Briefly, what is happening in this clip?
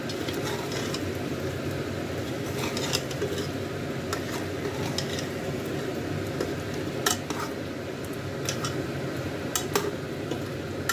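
Steel ladle stirring apple gourd pieces into curry in an aluminium pressure cooker pot, with irregular sharp clinks and scrapes of metal on metal, over a steady low rushing noise.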